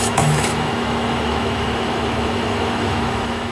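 Steady low kitchen hum and rumble, with a couple of light clinks of a utensil against cookware about half a second in as the boiled dumplings are lifted out; the hum fades a little near the end.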